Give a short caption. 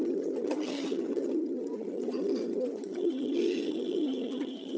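A flock of domestic pigeons cooing together, many overlapping calls making one continuous chorus.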